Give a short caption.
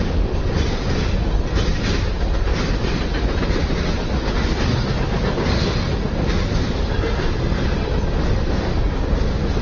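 CSX mixed freight train of tank cars, open-top hoppers and boxcars rolling past at close range: a steady rumble of steel wheels on rail, with continual rapid clicking as the cars go by.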